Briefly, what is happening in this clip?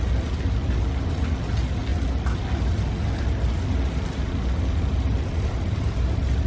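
Steady low rumble of room background noise, with a couple of faint soft ticks.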